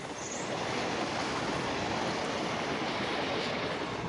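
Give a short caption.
Passenger coaches of a train passing close by at speed, their wheels clattering over the rail joints in a steady loud rush of wheel and track noise, with brief high squeals here and there.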